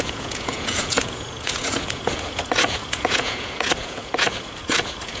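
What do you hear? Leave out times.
Wooden digging stick jabbing and scraping into forest soil: a run of short knocks and crunches.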